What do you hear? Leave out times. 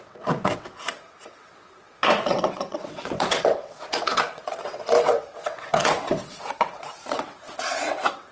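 Cardboard packaging being handled: box flaps and inserts scraping and clicking, and a plastic-wrapped lamp rustling, in irregular bursts. There is a short lull.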